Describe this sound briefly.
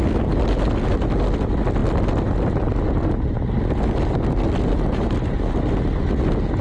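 Steady wind rush buffeting the microphone of a camera on a road bike ridden at speed, heaviest in the low rumble.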